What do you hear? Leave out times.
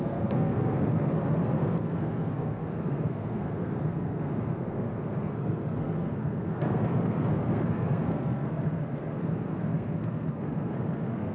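Steady cabin noise of a Boeing 777-200ER in cruise: a low, even rush of airflow and engine sound.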